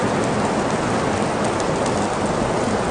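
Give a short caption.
Steady rain falling, an even hiss of noise with scattered faint drop ticks.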